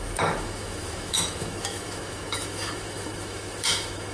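A spoon and bowls clinking: four sharp clinks, the loudest near the end, as cauliflower florets are tipped into a ceramic bowl of batter and stirred in.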